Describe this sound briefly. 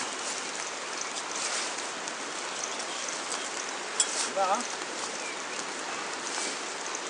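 Steady, even rush of a wide, fast-flowing river, with a few faint scattered clicks and ticks.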